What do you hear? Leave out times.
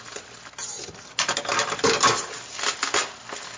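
A taped plastic shipping bag crinkling and crackling as it is handled and pulled open, with irregular rustles and small clicks.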